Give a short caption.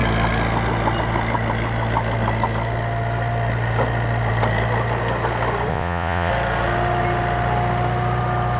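Heavy diesel earthmoving machinery running under load: a steady low engine drone with light metallic clatter.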